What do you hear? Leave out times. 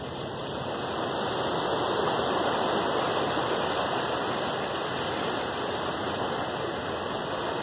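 Small ocean waves breaking and washing up a sandy beach.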